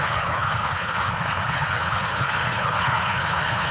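New Holland CX combine harvester with a Geringhoff corn header running steadily while harvesting standing maize: an even machine noise with a low rumble underneath.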